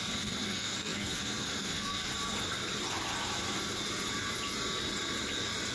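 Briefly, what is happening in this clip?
Steady running and trickling of water circulating through a reef aquarium and its sump system.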